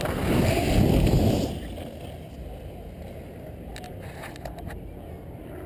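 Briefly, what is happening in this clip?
Skateboard wheels rolling fast on the wooden MegaRamp, heard from a camera on the rider. The rolling sound swells and fades in several long passes, broken by a few sharp knocks of the board hitting and landing.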